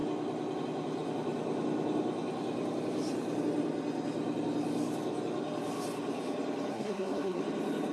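Steady, unchanging drone of a fishing boat's engine running.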